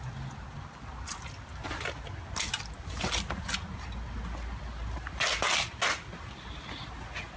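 Footsteps of sneakers on wet concrete and gravel: a few scattered scuffs and taps, then three sharp, loud steps in quick succession a little past the middle.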